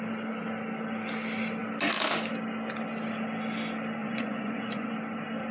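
Small food colouring container handled over a plastic tub: one short, sharp plastic crackle about two seconds in, then a few faint ticks, over a low steady hum.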